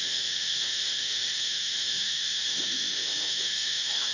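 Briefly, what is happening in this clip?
A steady, unbroken high-pitched drone from a chorus of insects, with faint wavering low sounds now and then beneath it.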